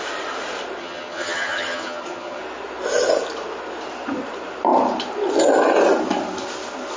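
Instant curry noodles being slurped up from chopsticks, four slurps, the last a half, about four and a half seconds in, the longest and loudest.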